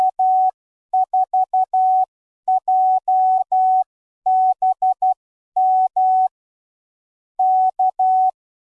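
Morse code sent as a steady tone of about 750 Hz, keying the amateur radio callsign W4JBM (.-- ....- .--- -... --) and then K (-.-), the "go ahead" prosign.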